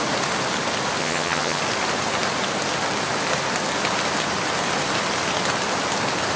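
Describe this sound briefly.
Steady rain falling, a constant even hiss of drops.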